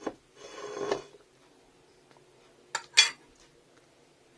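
Metal spoon and fork knocking against a ceramic bowl: a few light taps, a short scrape about half a second in, then two sharp clinks a little past halfway.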